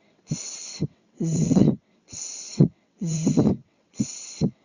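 A woman's voice doing a vocal warm-up exercise. Short unvoiced hisses alternate with short pitched vocal sounds, a little under one a second.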